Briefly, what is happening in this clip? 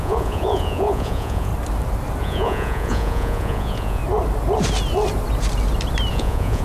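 Designed outdoor film ambience: small birds chirping with short falling calls throughout, over a low steady rumble.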